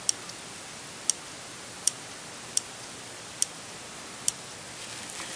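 Pentel P200-series mechanical pencil in a 3D-printed body, its push button clicked repeatedly to advance the lead: six sharp, light clicks a little under a second apart.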